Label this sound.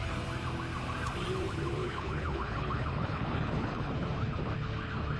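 siren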